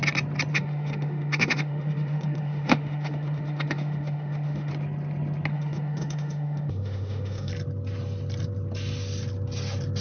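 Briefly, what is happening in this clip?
Metal fork and tongs scraping, scratching and tapping against a plastic cutting board as boiled chicken breast is pulled apart into shreds: a run of irregular small clicks and scrapes over a steady low hum.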